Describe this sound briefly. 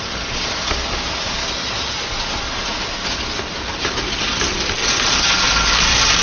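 Gauge 0 tinplate model trains running on metal track, a continuous rolling rattle and whir.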